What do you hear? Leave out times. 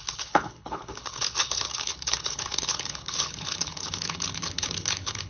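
Small plastic bags of round resin diamond-painting drills crinkling and rustling as they are handled.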